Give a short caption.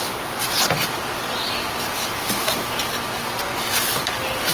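A few sharp knocks of a toddler's shoes and hands against the wooden slats of a climbing wall.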